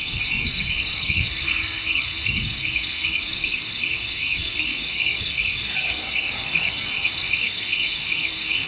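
Warning alarm on a moving electric die transfer trolley, a repeating warbling tone of about two sweeps a second, fading out near the end.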